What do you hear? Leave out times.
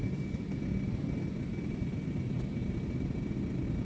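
Steady engine and airflow noise inside a jet airliner's cabin in flight.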